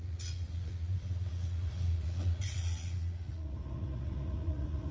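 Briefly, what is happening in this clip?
Loaded coal hopper cars rolling past, steel wheels rumbling and clicking on the rail with some squeal.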